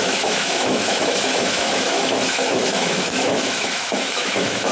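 Sliced onions sizzling in hot oil in a steel pot while a ladle stirs them, scraping through the pan in repeated strokes.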